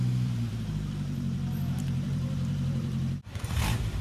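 A motor vehicle engine running with a steady low hum, broken off abruptly about three and a half seconds in, then running on again.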